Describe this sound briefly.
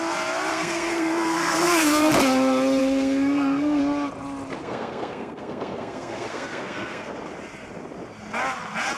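Nissan 370Z rally car's V6 engine revving hard at racing speed through gear changes, the revs climbing and falling again and again.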